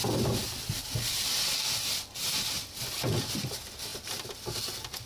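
Rustling and handling noise: a hiss that fades about two seconds in, scattered clicks, and two soft thumps, one near the start and one about three seconds in.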